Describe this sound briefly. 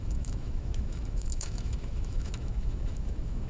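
Irregular sharp crackles and small clicks of a phone's touchscreen digitizer and its 3M adhesive being peeled and pried away from the plastic frame, over a steady low hum.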